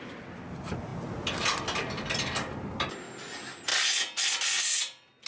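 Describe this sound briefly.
Socket ratchet wrench clicking as bumper mounting nuts are run onto their bolts, among small metal clinks of the hardware being handled.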